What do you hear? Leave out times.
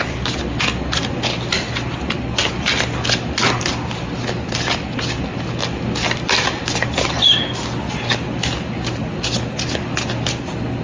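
Tarot cards being shuffled and handled: irregular light clicks and snaps.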